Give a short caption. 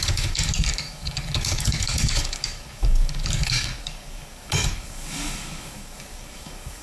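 Typing on a computer keyboard.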